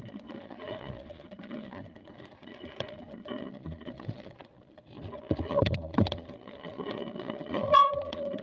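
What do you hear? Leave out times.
A mountain bike moving slowly over a rough, muddy track: irregular knocks and rattles of the camera and bike over the bumps, with wind on the microphone and a faint steady whistle-like tone under it.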